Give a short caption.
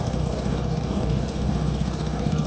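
An engine running steadily.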